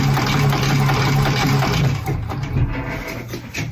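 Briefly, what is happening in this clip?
Industrial sewing machine running a line of top stitching.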